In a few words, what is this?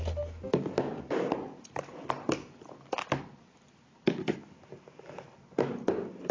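plastic container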